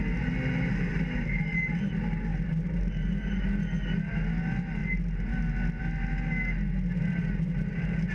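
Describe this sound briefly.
Rally car engine heard from inside the cabin at speed, its revs rising and falling again and again as the driver works the throttle, over steady road noise.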